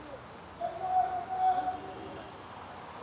COUCOU LES NAUFRAGES !
Captured by Oscar Inzo